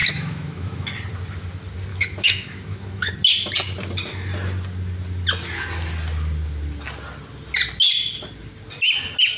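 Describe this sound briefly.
Baby macaque giving short, high-pitched squeaks in little clusters, about a dozen in all.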